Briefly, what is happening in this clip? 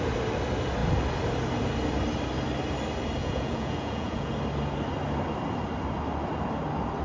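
Electric multiple-unit train running past on elevated track: a steady rumble of wheels on rail that slowly fades as the last cars pull away.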